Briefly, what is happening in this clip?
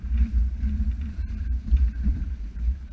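Car driving along a narrow lane: engine running with a heavy low rumble and a steady engine note.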